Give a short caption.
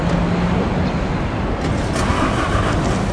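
A motor vehicle's engine running with a steady low hum that shifts slightly up and down in pitch.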